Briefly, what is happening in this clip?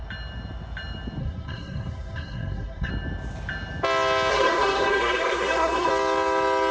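Diesel locomotive horn on Canadian Pacific heritage unit SD70ACu 7019, sounding the grade-crossing pattern.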